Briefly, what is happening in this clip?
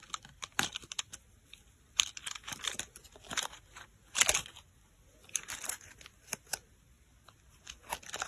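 A Loopeez fidget toy, glitter-filled beads on a blue elastic cord, being squeezed and worked in the hand: quiet scattered clicks and crinkly rustles.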